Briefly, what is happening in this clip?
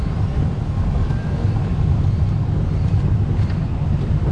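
Steady low rumble of wind buffeting the microphone while riding in a moving golf cart, with the cart's running noise underneath and no break.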